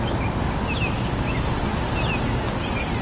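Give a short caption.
Outdoor pond-side ambience: many short bird chirps scattered over a steady low background rumble.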